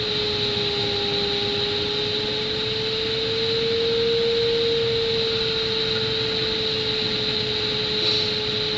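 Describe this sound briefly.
Glider's audio variometer.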